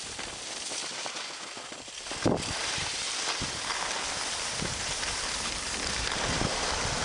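Wind rushing over a camcorder microphone, mixed with skis hissing on packed snow, as the person filming skis downhill. A sharp knock comes about two seconds in, and after it the rush is louder and steady.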